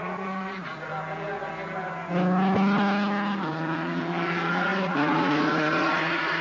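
Racing motorcycle engines running at high revs. Their pitch holds steady and then steps up and down several times, and they get louder about two seconds in.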